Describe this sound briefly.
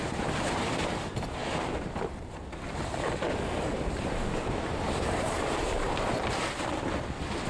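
The insulated fabric of an Eskimo FatFish 949i pop-up ice shelter rustling in long, swelling stretches as it is handled and its hub walls are pulled out.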